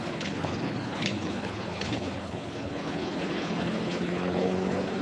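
A motor vehicle's engine running steadily at low revs, its hum firming up a little about halfway through.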